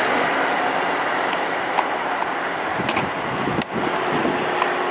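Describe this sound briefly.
NJ Transit commuter train's passenger coaches rolling past at close range: a steady rumble of wheels on rail with scattered clicks over the rail joints.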